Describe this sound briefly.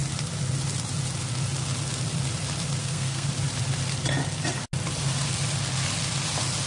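Chicken and vegetables sizzling as they are stir-fried in a nonstick kadai, with a spatula stirring and scraping through, over a steady low hum.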